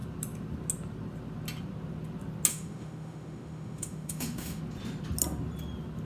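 Scattered small clicks and ticks of small metal binder clips and 18-gauge wire being handled and clipped onto a wire-wrapped agate slice. The sharpest click comes about two and a half seconds in.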